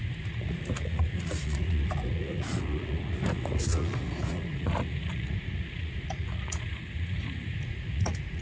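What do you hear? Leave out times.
Handling noise as a small network switch and its Ethernet cables are moved about and pressed against a skirting board.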